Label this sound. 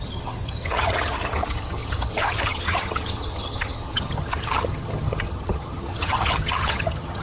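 water splashing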